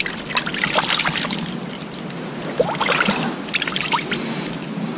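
Small wet splashes and sharp clicks in two short clusters, from water and a freshly caught roach being handled at an ice-fishing hole.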